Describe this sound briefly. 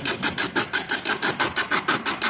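Saw file rasping across the teeth of a hand saw clamped in a vise, sharpening it.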